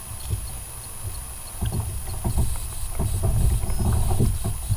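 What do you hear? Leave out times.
Water lapping and knocking against a kayak's hull, heard as an uneven low rumble through a camera mounted on the boat.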